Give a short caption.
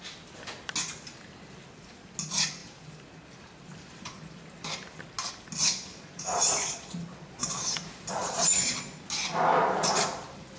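Metal utensil scraping and clattering against a wok as egg noodles and sausage are tossed in a stir-fry, in irregular bursts.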